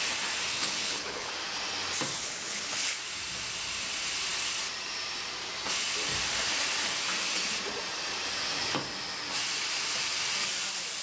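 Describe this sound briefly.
Multi-station automatic tapping machine running.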